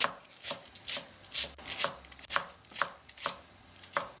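Kitchen knife slicing a green onion on a wooden cutting board: about nine cuts, roughly two a second, each a sharp knock of the blade on the board.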